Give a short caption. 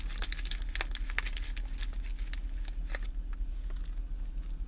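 Crinkling and rustling from handling, with scattered small clicks, over a faint steady hum.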